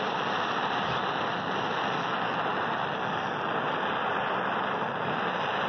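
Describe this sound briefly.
Handheld gas torch flame burning with a steady, even hiss as it is played against a cement disk.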